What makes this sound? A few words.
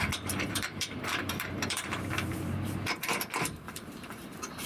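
turnbuckle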